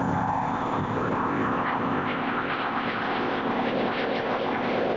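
Jet engine noise from a formation of Red Arrows BAE Hawk T1 jets flying past: a steady rushing sound that thickens a little about two seconds in.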